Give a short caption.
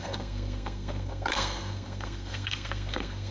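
Cardboard packaging box being opened by hand, its flap pulled open and a clear plastic blister tray slid out. A string of sharp clicks, scrapes and rustles.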